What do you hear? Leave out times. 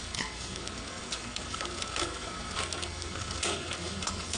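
Irregular clicks and light metallic taps from hands working at a starter solenoid's terminals while remote starter switch leads are placed, over a steady low hum.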